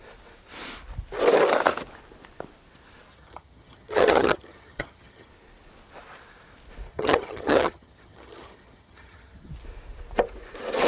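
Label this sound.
snow shovel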